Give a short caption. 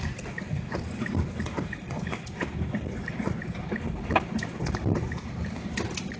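A car creeping through floodwater, heard from inside the cabin: a steady low rumble with many small splashes of water against the car.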